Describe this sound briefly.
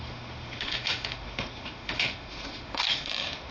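Plastic LEGO bricks clicking and clattering as they are handled, picked from a loose pile and pressed together. The clicks come irregularly, singly and in quick clusters of several.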